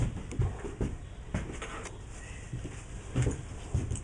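Scattered light clicks and knocks of screws and a cordless drill being handled against a wooden hive box, with two or three louder taps late on; the drill motor does not run.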